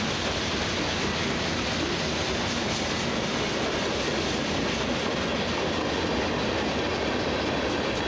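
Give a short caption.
A long freight train's covered hopper and tank cars rolling past, a steady rumble and rush of steel wheels on the rails.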